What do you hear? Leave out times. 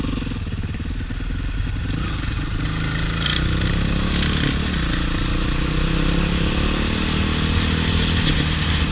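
Off-road trail motorcycle engine running under way, its pitch rising and falling over and over as the throttle opens and closes.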